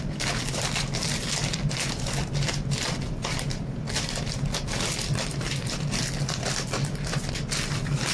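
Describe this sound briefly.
Plastic bag crinkling continuously as hands squeeze and rub a crumbly rice-flour and white-glue cold porcelain mix off it.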